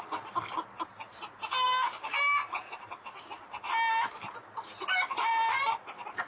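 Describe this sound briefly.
A flock of chickens clucking and calling almost without pause, one short pitched call after another.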